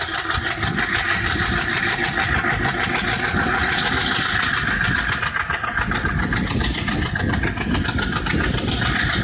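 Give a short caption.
Diesel locomotive engine chugging under power, with a thin high turbocharger whine that slowly climbs in pitch, over the running noise of the moving train.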